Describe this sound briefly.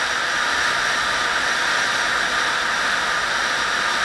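Steady rushing of wind and road noise from a vehicle moving at speed along a tarmac road, heard as wind on the microphone.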